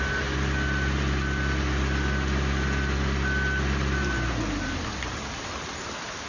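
Marine travel lift's engine running with its warning alarm beeping steadily, about three beeps every two seconds. The engine cuts out a little under four and a half seconds in and the beeping stops just after, leaving the hiss of falling rain.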